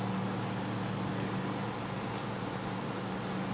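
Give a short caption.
A steady low hum with a steady high-pitched buzz or chirring over it, and a few faint ticks scattered through.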